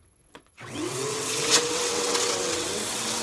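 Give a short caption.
Bissell bagless upright vacuum cleaner running over carpet, its motor tone wavering as it is pushed and pulled, with crackling and crunching as the brushroll picks up bits of debris.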